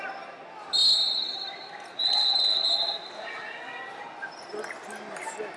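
Referee's whistle blowing twice in a large hall, with a short shrill blast about half a second in and a longer one of about a second soon after.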